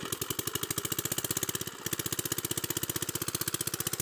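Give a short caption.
Small single-cylinder hopper-cooled diesel engine driving a water pump, just started and settling from an uneven beat into a fast, steady chug.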